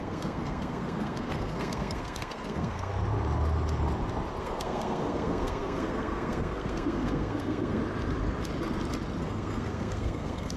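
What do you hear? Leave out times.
City street traffic noise heard from a moving bicycle, steady throughout.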